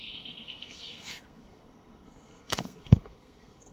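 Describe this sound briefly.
A songbird singing three phrases of quick repeated high notes over a faint outdoor hiss.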